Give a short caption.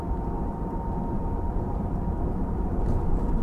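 Steady low rumble of a vehicle in motion, heard from inside, with occasional knocks and jolts from bumps in an uneven surface.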